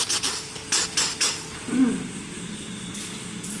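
Handling noise of a small plastic red-dot finderscope held in the hand: a quick run of small clicks and rattles at the start, a few more about a second in and near the end, with a brief low voice sound about halfway.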